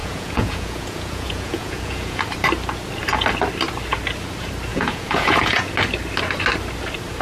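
A person chewing a mouthful of chicken close to the microphone, with scattered short wet mouth clicks that bunch up in the middle and again in the second half.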